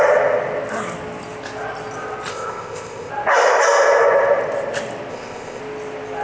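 Small dogs barking and yapping at play, in two loud bursts: one trailing off about half a second in, and another starting suddenly about three seconds in and lasting over a second before fading.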